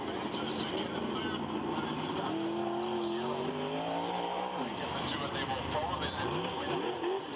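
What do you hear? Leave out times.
Several V8 dirt-track race cars running together, their engines revving and easing off as they go through the turns. The pitch repeatedly rises and falls as cars pass by.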